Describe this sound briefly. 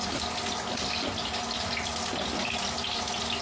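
Onion and garlic sizzling in hot oil in a wok: a steady hiss with scattered crackles and pops.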